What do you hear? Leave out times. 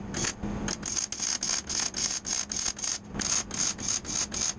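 Millermatic 180 Auto-Set MIG welder arc crackling as steel unistrut is welded.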